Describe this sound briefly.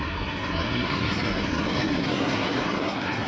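Airbus A380's four jet engines at takeoff thrust as the airliner lifts off and climbs.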